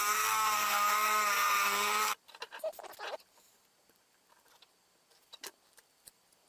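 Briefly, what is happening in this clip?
A small power drill whirs up briefly.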